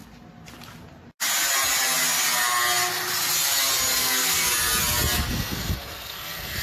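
A handheld power tool running against bare sheet aluminum, starting suddenly about a second in and stopping about four seconds later, with a hissing edge over a pitch that shifts under load. A quieter low rumble follows.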